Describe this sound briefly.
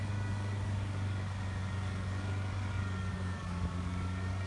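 Ford Maverick SUV's engine running at steady, unchanging revs while the vehicle is stuck in mud on a tow strap.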